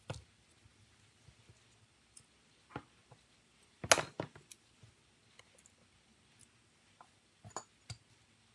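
Scattered light clicks and taps of small metal repair tools, tweezers and then a precision screwdriver, working inside a Samsung Galaxy S7 Edge's frame, with a louder cluster of clicks about halfway through.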